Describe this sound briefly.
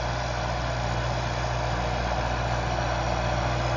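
John Deere 6120B tractor engine running steadily under load while pulling a Lemken Smaragd cultivator, a low hum that grows steadily louder as the tractor approaches and passes close.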